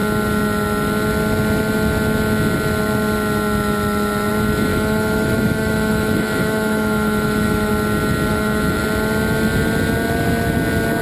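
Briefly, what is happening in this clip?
Motor and propeller of a Zagi RC flying wing, heard from a camera on board: a steady droning hum over a rush of wind.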